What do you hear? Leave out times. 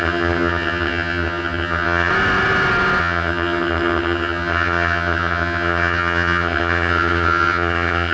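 Compact speedcar engine heard from onboard while racing flat out, its pitch rising and falling over and over as the driver comes on and off the throttle.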